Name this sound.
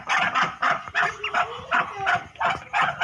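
duck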